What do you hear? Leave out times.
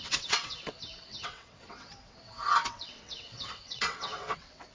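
A bird singing two runs of quick, downward-sliding chirps, faint, with scattered light knocks and clicks.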